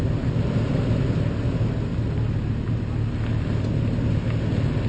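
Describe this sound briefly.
Toyota 4Runner's engine running steadily at low revs as it crawls slowly over a rocky dirt trail.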